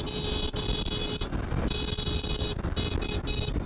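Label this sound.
vehicle horn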